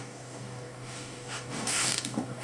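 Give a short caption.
Small torque wrench working the crank arm bolt of an e-bike: a few faint metal clicks.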